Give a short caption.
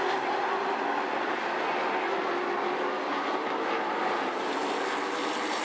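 A field of late model stock cars running hard at racing speed, their V8 engines making a continuous din.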